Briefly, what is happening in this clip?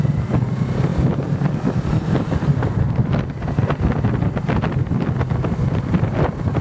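Motorcycle engine running steadily at road speed.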